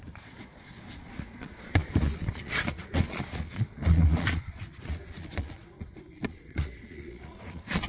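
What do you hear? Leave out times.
A pleated paper cabin air filter being handled and pushed into its plastic housing under the dashboard: irregular rustling, scraping and light knocks.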